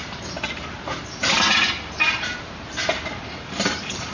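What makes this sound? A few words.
hand tools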